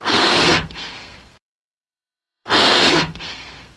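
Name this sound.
balloon inflation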